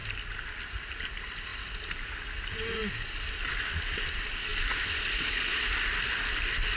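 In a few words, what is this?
river rapids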